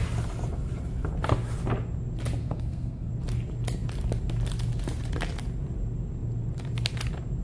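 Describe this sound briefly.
Clear plastic shrink-wrap crinkling and tearing as it is pulled off a phone box, in irregular bursts with a few sharp clicks, over a steady low hum.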